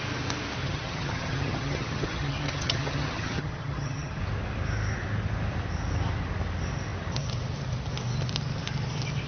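Charcoal embers crackling under grilling skewers, with scattered sharp snaps over a steady low rumble. A faint high chirp repeats several times in the middle.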